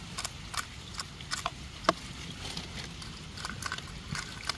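An eggshell handled and tipped over a plastic tub, making scattered light clicks and taps, with one sharper tap about one and a half seconds in.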